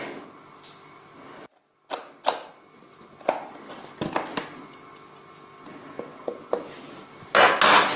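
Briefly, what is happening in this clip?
Kitchen handling sounds: a few light knocks of dough and a mixing bowl on a kitchen scale.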